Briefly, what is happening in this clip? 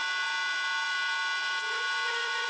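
Vintage lathe running at reduced speed with a steady high-pitched whine while a large twist drill bores into the spinning nylon bar. Faint brief squeals from the cut come a few times.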